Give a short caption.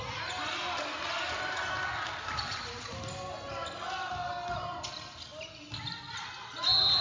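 Basketball game sound in a gym: a ball dribbling on the hardwood floor, with voices calling out across the court.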